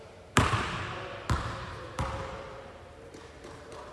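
A basketball bouncing on a gym floor three times, each bounce softer and sooner than the last, with echo from the hall: the ball dropping to the floor after a free throw.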